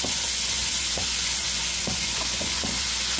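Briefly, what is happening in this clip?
Hot oil sizzling steadily in a frying pan of onion and coconut masala as cauliflower florets are dropped in by hand, with scattered light taps of florets landing in the pan.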